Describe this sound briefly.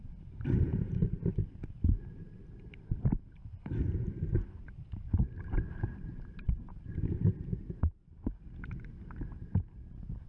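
Water sloshing and gurgling, heard through a camera held underwater by a snorkeller. Many sharp clicks and taps run through it.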